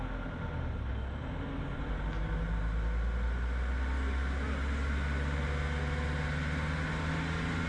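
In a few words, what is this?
vehicle engine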